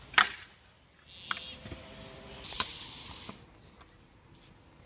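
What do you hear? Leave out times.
Stunt scooter wheels rolling on a concrete bowl, broken by several sharp clacks of the scooter striking the concrete and coping.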